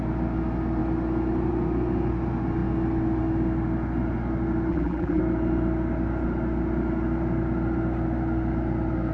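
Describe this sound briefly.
Marine Travelift boat hoist running as it rolls slowly under a load: a steady engine drone with a held whine.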